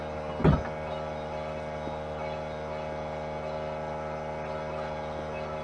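Steady electrical hum with one short, sharp knock about a second in.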